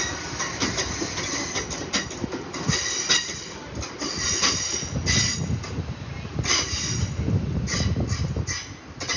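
Great Western Railway Hitachi Intercity Express Train moving out along the platform and away round the curve. Its wheels click repeatedly over the rail joints, over a steady rumble, with a high wheel squeal on the curve.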